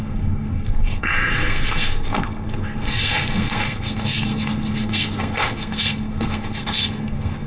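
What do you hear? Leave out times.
Knocks, scrapes and rustling as a drain pipe is worked loose by hand under a bus.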